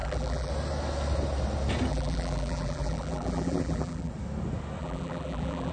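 Cat 312B tracked excavator's diesel engine running under load as the machine dumps a bucket of soil into a dump truck and swings back to dig, with a short knock about one and a half seconds in. The engine sound eases about three and a half seconds in.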